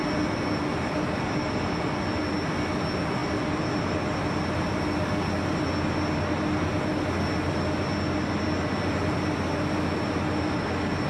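Steady machinery drone: an even rushing noise with a constant high whine and a lower hum.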